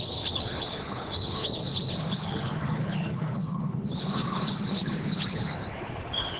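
Birdsong: overlapping high chirps and trilled whistles from several calls in quick succession, over a steady low hum.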